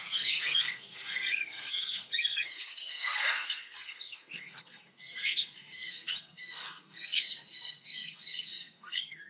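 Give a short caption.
Parrots squawking and chirping.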